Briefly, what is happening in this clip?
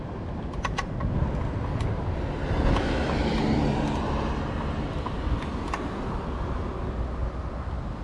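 Riding a Bird electric scooter: steady wind on the microphone and rumble of the wheels on asphalt, with short clicks and rattles from the scooter over bumps.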